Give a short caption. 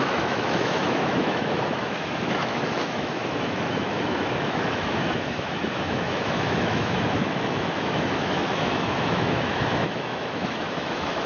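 Jet airliner engine noise: a loud, steady rush with a faint high whine running through it.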